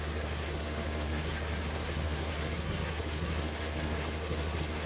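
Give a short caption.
Large sawmill band saw running with a steady, loud low drone.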